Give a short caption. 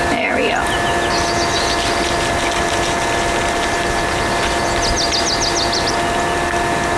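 Portable battery camp shower pump (Flextail Max Shower) running at low speed with a steady hum.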